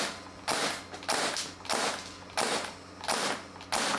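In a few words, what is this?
airsoft gun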